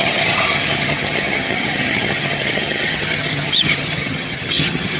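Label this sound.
motor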